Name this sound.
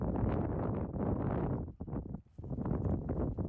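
plastic bag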